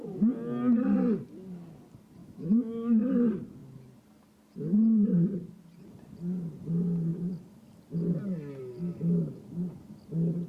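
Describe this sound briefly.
Lioness roaring.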